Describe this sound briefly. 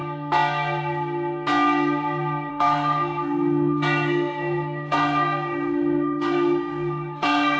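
A single large bronze church bell swinging in full peal.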